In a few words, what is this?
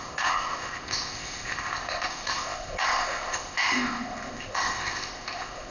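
spoon stirring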